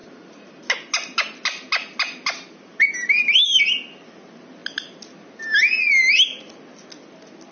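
A green parakeet whistling twice, each a short wavering whistle that rises in pitch, after a quick run of about seven sharp clicks.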